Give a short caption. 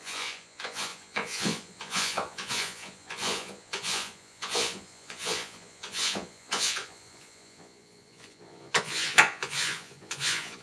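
Ramie (karamushi) strips being scraped with a hand scraper against a wooden board, stripping off the outer bark to free the fiber.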